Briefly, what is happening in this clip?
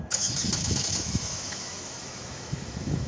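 The tail end of a freight train rumbles past a grade crossing.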